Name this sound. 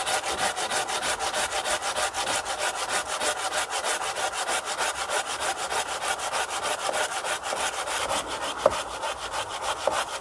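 hand saw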